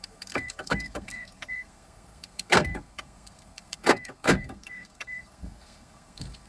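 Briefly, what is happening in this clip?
Car's power door locks clunking several times as the key remote's buttons are pressed, with two runs of short high beeps from the car. The remote has just been reassembled and its buttons are being tried out.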